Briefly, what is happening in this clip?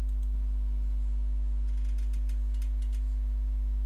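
Steady low electrical hum, with a few scattered computer keyboard keystrokes and clicks over it.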